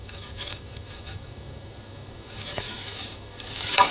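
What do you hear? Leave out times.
A snooker shot played with stun screw.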